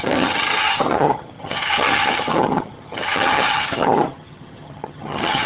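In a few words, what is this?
hand tool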